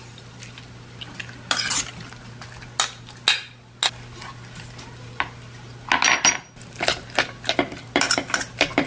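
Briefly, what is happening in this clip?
Metal spoon clinking and scraping against a stainless steel mixing bowl while salsa is stirred and avocado is mashed, in irregular bursts of clinks and knocks with two busier stretches. A steady low hum runs underneath.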